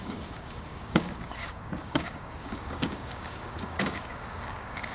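A few sharp knocks, about a second apart, over a low steady rumble.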